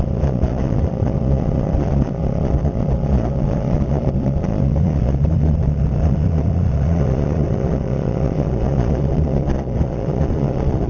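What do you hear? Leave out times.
Kawasaki ER-5's 500 cc parallel-twin engine running loud through a Delkevic Mini 8-inch slip-on exhaust while the bike is ridden along, its note rising and falling a little with the throttle.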